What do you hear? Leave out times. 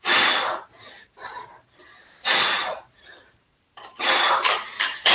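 A woman's heavy breathing during a dumbbell workout.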